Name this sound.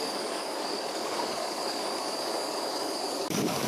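model steam locomotive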